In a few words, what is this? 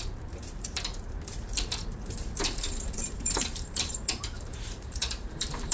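dog claws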